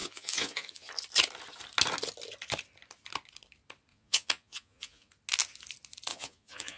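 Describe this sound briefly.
Plastic wrapper of an L.O.L. Surprise ball being peeled and torn off by hand: irregular tearing and crinkling with scattered sharp clicks.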